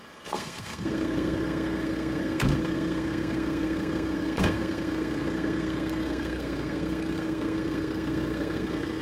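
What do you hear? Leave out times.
Ford Ranger ute's engine idling steadily, with several sharp slams of doors or the rear canopy being shut over it.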